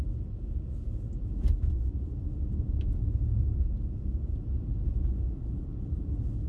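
Steady low rumble of a car driving on a snow-packed road, heard from inside the cabin: tyre and engine noise. A single sharp knock comes about one and a half seconds in.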